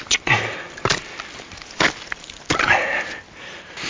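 Ice tools and crampons striking hard waterfall ice: a run of sharp chops about a second apart, with a few quicker small taps at the start.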